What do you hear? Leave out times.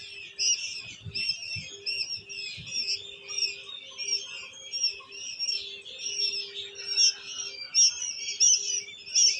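A crowded brood of quail chicks peeping: many short, shrill chirps overlapping without a break.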